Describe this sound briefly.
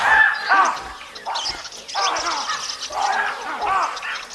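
A baboon troop giving alarm calls at a leopard.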